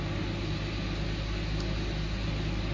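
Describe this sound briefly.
Turbocharged Toyota 1HZ straight-six diesel running steadily under load on a chassis dyno.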